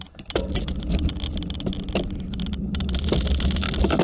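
Wind rushing over the microphone of a camera on a road bike descending fast, rising about half a second in and again near the end as speed builds, with frequent sharp rattles and knocks from the rough road.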